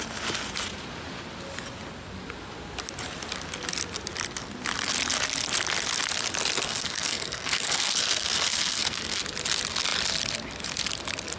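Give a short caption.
Paper burger wrapper crinkling as it is handled and folded around the burger, in irregular bursts.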